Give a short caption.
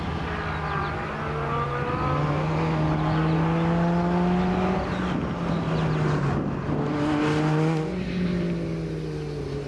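Peugeot 106 XSi's four-cylinder engine being driven hard, its revs rising and dropping again and again as the car accelerates and slows between cones.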